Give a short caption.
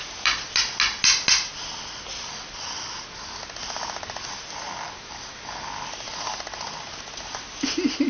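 Wooden toy pieces knocked together by a baby.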